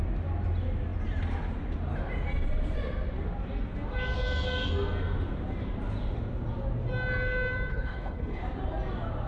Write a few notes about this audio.
inner yard at Centrum Kreuzberg, Berlin, cold spring evening, ambience, (tech: Olympus LS5 + Primo EM172 set)